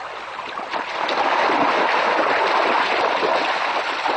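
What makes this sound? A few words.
stream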